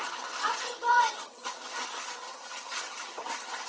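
Paper and packaging rustling and crinkling as presents are unwrapped, with a child's voice briefly about a second in.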